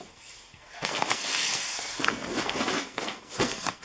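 Brown paper bag rustling and crinkling as it is handled, starting about a second in, with many sharp crackles.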